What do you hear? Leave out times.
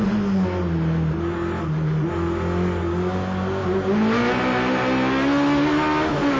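Race car engine heard from inside the cockpit, revving hard as the car accelerates, shifts and brakes.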